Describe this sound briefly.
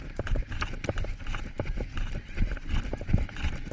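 A runner's footfalls on a paved path: a quick, regular run of deep thumps, jolting the carried camera with each stride.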